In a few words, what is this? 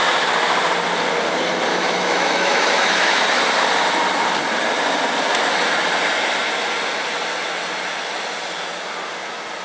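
diesel train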